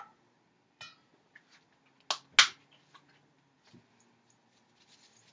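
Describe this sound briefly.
A whisk beating eggs in a stainless steel mixing bowl: rapid, fast-ticking clicks and scrapes of the wires against the metal.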